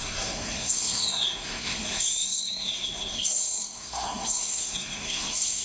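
Sulphur-crested cockatoo chick giving harsh, rasping begging calls about once a second while being syringe-fed. This is its natural feeding response, and so much drive is the sign of a healthy chick.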